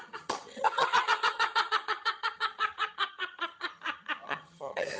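A single sharp smack about half a second in, a cold pizza slapped against a face, followed by loud, helpless laughter in fast ha-ha pulses about six a second that runs on for several seconds.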